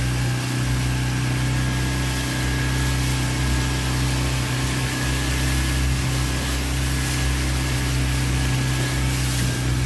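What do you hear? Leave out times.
Outboard motor of an inflatable dinghy running steadily under way, a deep engine hum with a faint high whine above it.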